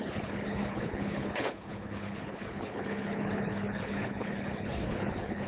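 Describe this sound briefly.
Boat engine running steadily at speed, a continuous drone over the rush of water thrown up by the hulls.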